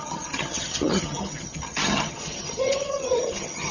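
Fresh bean pods being pressed by hand into a clay pot, with a sharp rustling crunch about one and a half seconds in. A short animal call near the end.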